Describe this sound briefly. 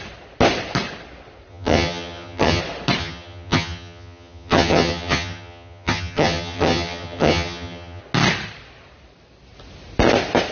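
Grand Patriot Supervillain 25-shot 500-gram fireworks cake firing.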